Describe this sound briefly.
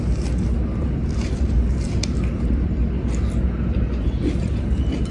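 Close-miked chewing and mouth sounds of a person eating rice and raw leafy greens by hand, with many small wet clicks and crunches, over a low steady hum.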